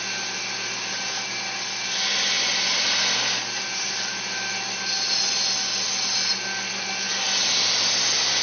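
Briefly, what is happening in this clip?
Belt grinder running steadily with a hum, while the steel of a chef's knife blank is pressed against the moving abrasive belt to profile its outline. Several grinding passes each add a loud hiss over the motor.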